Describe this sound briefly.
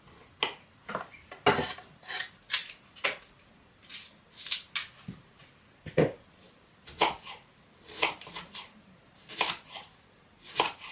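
Kitchen knife chopping food on a cutting board, dicing salad ingredients into small cubes.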